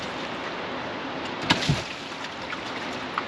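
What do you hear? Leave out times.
Steady rushing of flowing river water, with a few short sharp knocks.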